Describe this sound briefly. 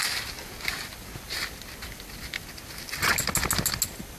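Dachshund rolling and scrambling on leaf litter: faint scattered rustles and scuffs.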